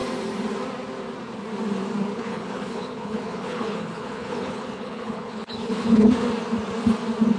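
Honeybees buzzing at the hive entrance, a steady hum of many wings. About six seconds in, a bee passes close and the buzz briefly swells louder.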